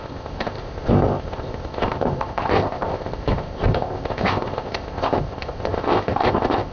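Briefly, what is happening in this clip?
Irregular clicks, taps and knocks of a 2005 Chevy Silverado's hard plastic door trim and switch panel being handled and worked loose.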